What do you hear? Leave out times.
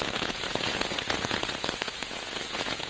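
Steady rain falling, with the hits of many separate drops heard through the wash of the downpour.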